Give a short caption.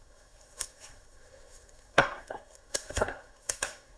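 Hand pruners snipping the small roots off an ashwagandha root ball: a string of irregular sharp clips, roughly a dozen.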